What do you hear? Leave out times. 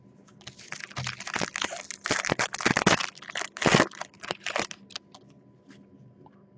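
Trading card packs being torn open, their wrappers crackling and crinkling with many sharp clicks, in two longer spells of tearing and handling.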